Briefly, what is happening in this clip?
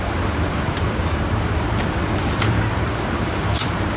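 Sharp plastic clicks and light rattles from a lightweight aluminium tripod's leg-lock clips and tubes as they are handled and adjusted: a few separate clicks.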